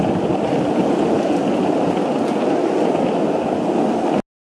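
Skateboard wheels rolling over street pavement, a steady rumble that cuts off suddenly a little after four seconds in.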